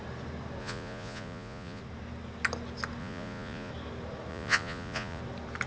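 A handful of short, sharp plastic clicks as the ignition coil wiring connectors on a Kia Soul 2.0L engine are unclipped and handled, over a faint steady hum.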